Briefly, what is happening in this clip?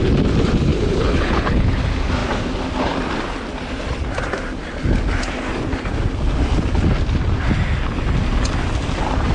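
Wind buffeting the microphone of a mountain bike riding downhill, over a steady rumble of tyres on the trail, with scattered knocks and rattles as the bike goes over bumps.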